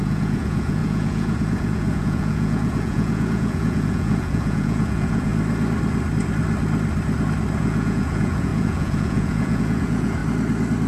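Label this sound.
truck engine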